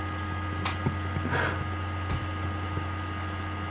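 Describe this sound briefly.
Steady electrical mains hum on a quiet phone line left on hold, with a few faint clicks.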